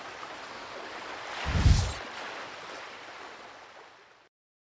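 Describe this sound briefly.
Wind buffeting the microphone over water splashing, with a few sharp knocks.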